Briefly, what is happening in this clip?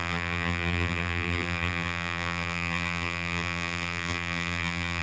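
Engine and slipstream noise inside a PAC 750XL jump plane.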